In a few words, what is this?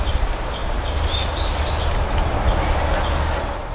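outdoor ambience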